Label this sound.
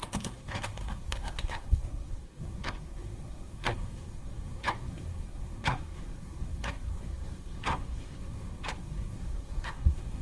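keyboard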